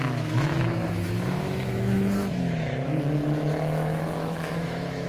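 Race-prepared small hatchback's engine revving hard on a slalom course. Its pitch rises and falls with the throttle, dropping sharply about two and a half seconds in, then climbing again.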